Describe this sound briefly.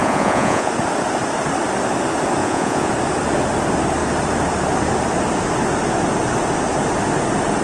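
Steady rush of a shallow river running over rapids.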